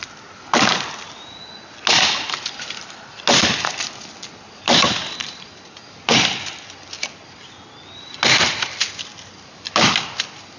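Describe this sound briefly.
Wood being chopped from a downed tree for firewood.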